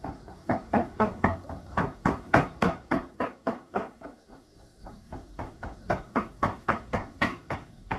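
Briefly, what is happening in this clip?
Oiled hands patting and pressing dough thin across an upturned steel tray, giving a run of sharp taps and slaps.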